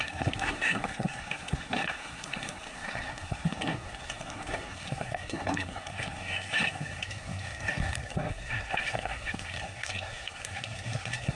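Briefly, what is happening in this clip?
Muffled underwater sound of a freediver swimming up from a reef: a low rush of water with many scattered sharp clicks and crackles.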